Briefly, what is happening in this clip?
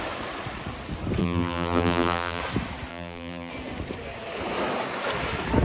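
Wind gusting on the microphone as a low rumble, over the washing noise of lake water lapping at the shore, swelling briefly a few times.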